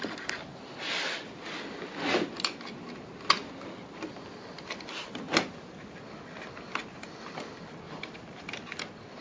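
Scattered small clicks and light knocks, with brief rustling, from hands handling the plastic housing, wiring and connectors of a solar electric fence energiser.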